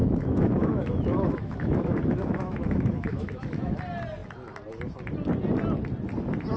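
Spectators talking in the stands, several voices overlapping and indistinct, with scattered small clicks.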